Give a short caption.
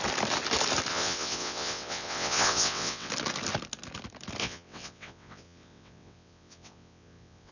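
Plastic packaging and bubble wrap crinkling as food items are handled in a shipping box.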